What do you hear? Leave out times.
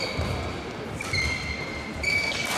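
Badminton rally.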